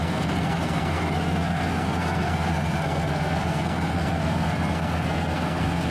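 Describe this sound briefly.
Maxxi Bimo 110 Plus rice combine harvester running steadily as it cuts and threshes rice, its diesel engine holding an even, low drone under load.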